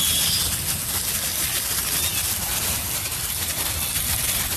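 Steady hiss of water rushing through a just-opened garden hose spigot into a buried PVC irrigation line, with a thin whistle that dies away about half a second in.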